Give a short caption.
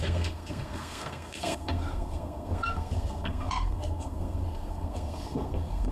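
Wooden screw clamps being handled and set against a glued-up hardwood board: scattered wood-on-wood knocks and clicks.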